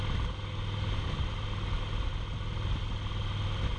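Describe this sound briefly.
2008 Yamaha Roadliner (XV1900) V-twin engine running steadily at highway cruising speed, with a continuous rush of wind and road noise over it.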